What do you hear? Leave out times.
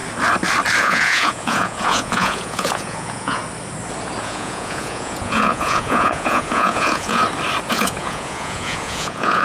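Hilsa fish being cut on a bonti blade: a run of short crunching, scraping strokes as the blade goes through flesh and bone.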